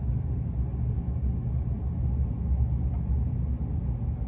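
Steady low rumble with a faint hiss: background room noise with no distinct events.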